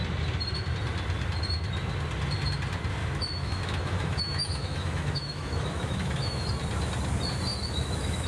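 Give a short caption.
Rusty freight cars of a CSX rail train (gondolas and rail racks) rolling past as the train shoves in reverse into a siding, with a steady low rumble.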